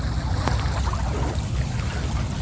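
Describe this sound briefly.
Steady rush of water flowing into a pond, churning the surface.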